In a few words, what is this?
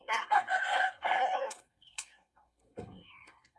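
rooster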